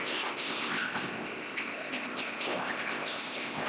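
A4 copy-paper ream wrapping machine running, a continuous mechanical clatter broken by short hissy bursts every half second to a second.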